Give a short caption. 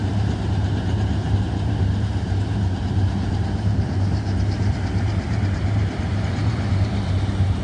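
Punni combine harvester's large engine running steadily under load as it cuts wheat and makes straw chaff, a continuous low hum with machinery noise over it.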